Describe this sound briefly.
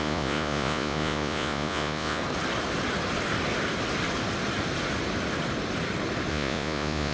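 Wind buffeting a phone's microphone over the steady rush of breaking surf.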